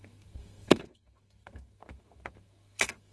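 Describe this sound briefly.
Scattered clicks and knocks of metal and plastic parts and tools being handled while a Makita 9237CB polisher is taken apart, with a few sharper knocks among them.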